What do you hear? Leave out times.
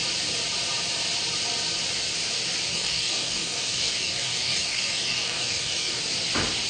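Shower running: a steady hiss of spraying water during a drain test of the bathroom's grey-water line.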